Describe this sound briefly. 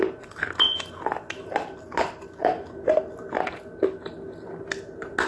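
Sticks of white chalk bitten and chewed close to the microphone.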